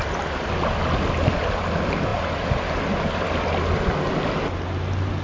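Shallow river water rushing over a stony bed close to the microphone, as a steady rush.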